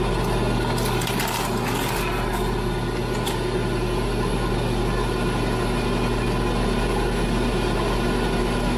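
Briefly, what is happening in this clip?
Ninja Foodi grill running steadily as it preheats on air fry at 400 degrees: a continuous fan hum.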